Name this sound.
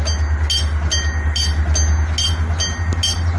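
crossing bell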